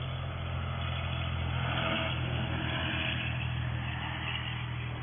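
A vehicle passing out of sight, its noise swelling over a couple of seconds and then fading, over a steady low hum picked up by a security camera's microphone.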